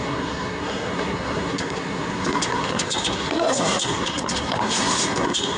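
A hushed indoor arena, then a tennis serve and rally on a hard court from about two and a half seconds in: sharp racquet strikes on the ball and ball bounces in quick succession.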